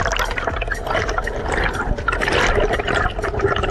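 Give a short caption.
Underwater sound during a freediver's ascent: bubbles gurgling and water rushing past the camera.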